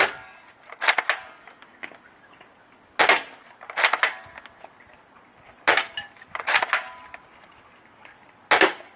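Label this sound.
BB gun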